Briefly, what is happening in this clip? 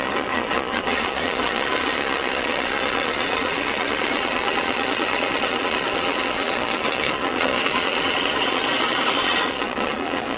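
Drill press running steadily, its 1/2-inch bit boring into a wooden dowel: a motor hum mixed with the rasp of the bit cutting wood.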